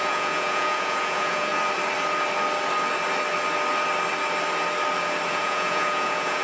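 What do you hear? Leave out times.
Reverse osmosis plant's electric-motor-driven high-pressure pump running steadily: constant loud machine noise with a steady whine held over it.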